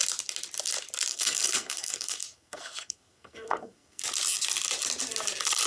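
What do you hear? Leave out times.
Plastic foil wrapper of a Topps 2021 baseball card pack crinkling and tearing as it is opened by hand.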